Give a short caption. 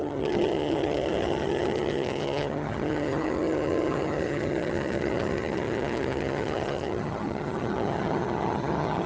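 Supercharged V8 engines of a Ford Mustang GT and a Dodge Challenger Hellcat running hard side by side in a roll race, heard from inside the Mustang.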